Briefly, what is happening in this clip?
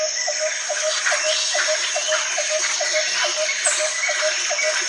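Insects and birds calling together: a steady high insect drone runs throughout, over short chirps and brief upward-sweeping bird calls.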